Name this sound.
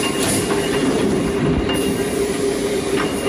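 workshop machinery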